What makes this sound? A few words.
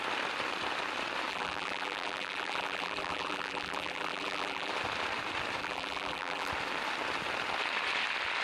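rain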